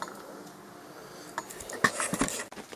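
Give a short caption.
A grow tent being opened by hand: after a quiet start.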